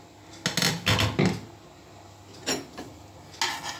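A metal ladle knocking and scraping against a stainless steel pot while stirring thick lentil soup. A cluster of knocks comes about a second in, then two more single knocks near the end.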